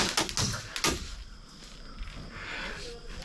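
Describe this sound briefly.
Airsoft guns firing.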